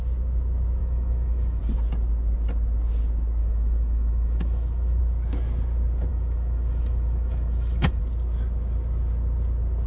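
Four-cylinder MK5 Toyota Supra's 2.0-litre turbo engine idling, heard from inside the cabin as a steady low hum. A few sharp clicks fall over it, the loudest about seven and a half seconds in.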